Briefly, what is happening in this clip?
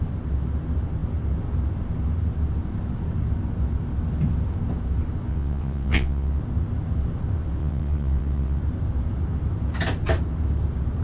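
Forchbahn electric train running on the rails, a steady low rumble.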